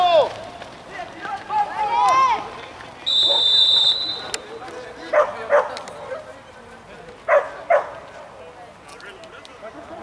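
Players shouting on the pitch, then one steady referee's whistle blast lasting about a second, stopping play after a tackle. Later come two quick pairs of short, sharp calls.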